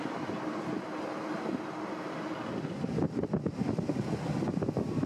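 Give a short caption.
Steady drone of a car ferry's machinery heard from the open deck.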